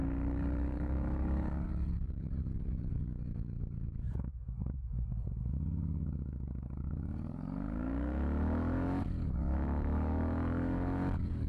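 Harley-Davidson CVO Softail Convertible's 110ci Twin Cam V-twin pulling under acceleration on the road, its note rising, then dropping away about one and a half seconds in. It dips around the middle, climbs again, and drops once more near the end.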